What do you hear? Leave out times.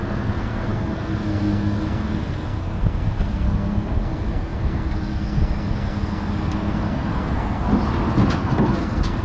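Komatsu PC220 LC excavator's diesel engine running steadily.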